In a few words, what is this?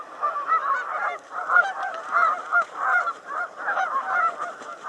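goose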